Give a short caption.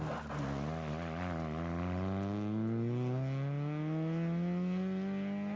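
Rally car engine coming off the throttle.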